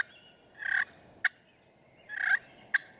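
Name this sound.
turkey call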